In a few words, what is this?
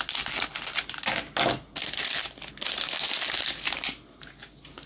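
plastic bag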